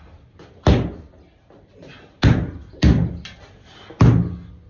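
Sledgehammer striking a large tractor tire: five heavy thuds at an uneven pace, the last right at the end, each followed by a short echo.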